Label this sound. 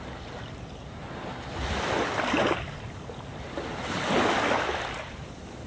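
ocean waves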